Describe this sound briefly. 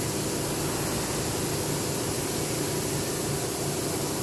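Air compressor running steadily to feed an airbrush: a low, fast-pulsing hum under a steady hiss.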